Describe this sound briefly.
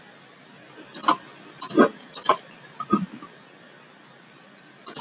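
Computer mouse buttons clicking: about eight short, sharp clicks, some in quick pairs, spaced irregularly with silence between.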